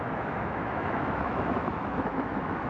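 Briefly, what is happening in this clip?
Road traffic: cars passing one after another on a wide multi-lane road, each a rush of tyres and engine that swells and fades.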